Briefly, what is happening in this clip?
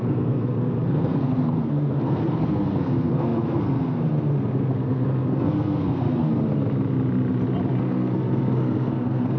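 A vehicle engine, started just before, idling steadily and revved briefly several times.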